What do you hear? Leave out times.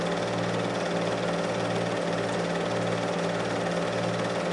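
Film projector running.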